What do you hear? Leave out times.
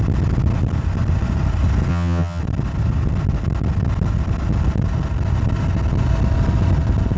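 Wind buffeting the microphone, with road noise, on a moving bicycle during a ride: a loud, steady low rumble with no breaks.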